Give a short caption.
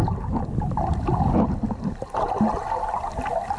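Muffled underwater sound through an action camera's waterproof housing held under the sea: low, uneven rumbling and gurgling of water moving against the housing, with scattered faint clicks.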